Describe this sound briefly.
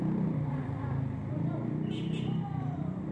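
City street traffic: motor vehicles running close by in a steady mass of low engine noise, with faint voices of people around.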